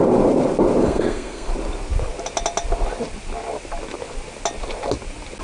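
Mountain bike on a rough dirt trail: scattered sharp clicks and knocks from the bike over a low rumble, loudest in the first second.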